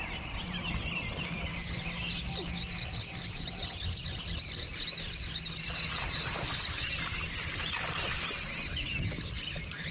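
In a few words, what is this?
bird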